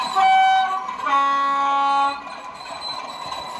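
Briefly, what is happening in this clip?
Sound-fitted OO-gauge model of a class 37 diesel locomotive (a converted Bachmann class 37/9) playing its recorded diesel engine running sound through its onboard speaker.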